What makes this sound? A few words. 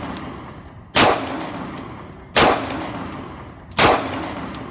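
pistol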